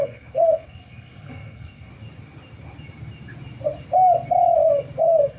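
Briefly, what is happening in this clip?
Spotted dove cooing.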